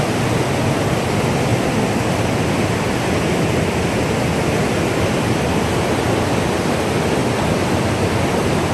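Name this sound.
river rapids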